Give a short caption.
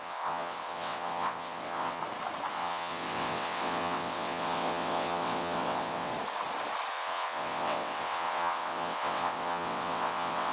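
Steady driving noise from a camera mounted on the outside of a moving car: tyre and wind noise, an even rush with no breaks.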